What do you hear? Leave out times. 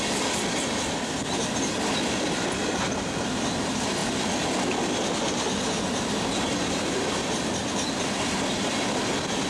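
Loaded freight cars of a long mixed manifest train rolling steadily past close by.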